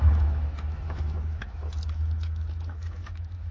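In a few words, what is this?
tools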